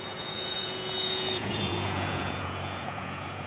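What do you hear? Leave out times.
Jet engines of an Airbus A320-family airliner on final approach with its gear down.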